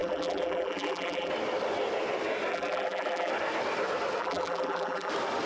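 G-scale model train running along its track, a steady rolling rumble of its wheels on the rails.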